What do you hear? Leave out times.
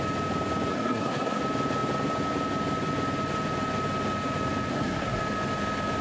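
Helicopter heard from inside the cabin as it comes in to land: a loud, steady drone of rotor and engine with a constant high whine over it.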